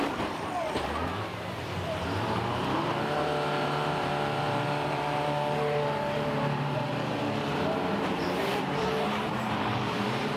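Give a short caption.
Several banger vans' engines running and revving around a shale oval, their pitches rising and falling as they accelerate and lift off.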